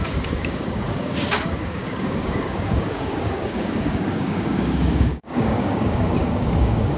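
Ocean surf washing onto the beach, with wind rumbling on the microphone. The sound cuts out for a moment about two thirds of the way in.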